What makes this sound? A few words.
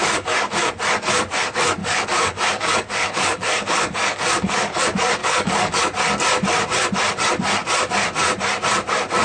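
handsaw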